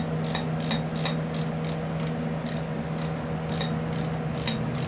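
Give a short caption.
Hand ratchet wrench clicking as it is swung back and forth, turning nuts at the injection pump of a Cummins 4BT diesel.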